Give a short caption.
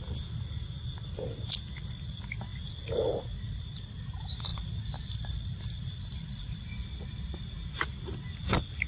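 Baby macaque biting and chewing soft ripe fruit close to the microphone.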